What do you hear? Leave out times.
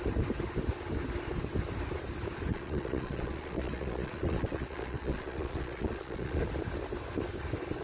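Handling noise from a handheld camera: a low, uneven rumble with scattered soft knocks.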